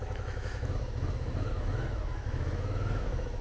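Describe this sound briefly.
Suzuki V-Strom 650's 645 cc V-twin engine idling steadily.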